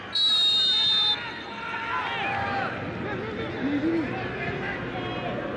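A referee's whistle blown once for about a second, a steady shrill blast that dips in pitch as it ends. After it come scattered shouts from players over low stadium background noise.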